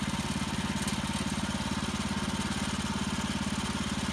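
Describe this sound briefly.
Woodland Mills portable bandsaw mill running, its gas engine driving the band blade through a log with a steady high hiss of cutting.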